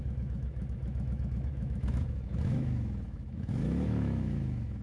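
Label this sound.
motorcycle engine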